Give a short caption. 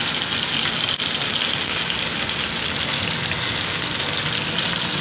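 Masala-coated fish steaks shallow-frying in hot oil in a nonstick pan: a steady, crackling sizzle.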